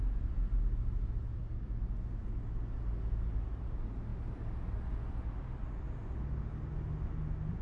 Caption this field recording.
Recording of the RER trains driving on the bridge just above. Just after, I read the very stupid things written on the walls, as a completely wacky poem.